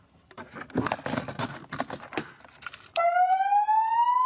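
A click, then a couple of seconds of rustling and handling noise. About three seconds in, a car-mounted megaphone's siren starts abruptly as a loud wail that rises slowly and steadily in pitch.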